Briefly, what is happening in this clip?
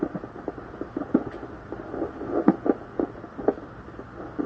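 Pocket fetal Doppler's speaker giving a steady muffled whooshing in which a faint fetal heartbeat of about 130 beats a minute can only just be heard, broken by scattered sharp clicks from the probe on the belly.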